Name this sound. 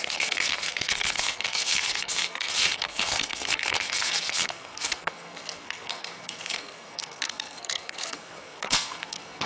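packaging bag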